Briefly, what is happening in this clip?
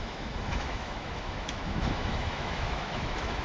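Bicycle rolling over a rough dirt trail.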